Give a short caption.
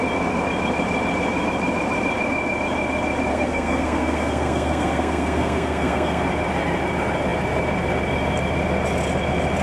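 Diesel locomotive running as it moves slowly away along the tracks: a steady low engine drone with a steady high-pitched whine over it, slowly fading.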